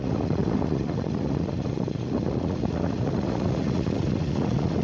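Honda Win two-stroke motorcycle running at a steady cruise, heard from on the bike with wind buffeting the microphone.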